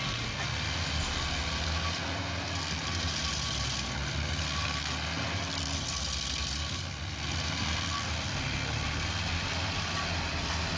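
Stump grinder's engine running steadily under load while its toothed cutter wheel grinds into a tree stump, with a faint steady whine over the low engine hum.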